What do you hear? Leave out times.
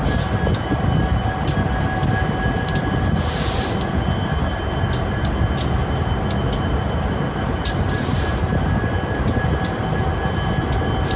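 Union Pacific intermodal freight train rolling slowly past: a continuous low rumble of the cars, steady high-pitched tones from the wheels, and irregular sharp clicks of wheels over the rail joints.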